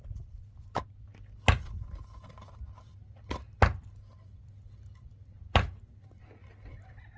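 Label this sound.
blows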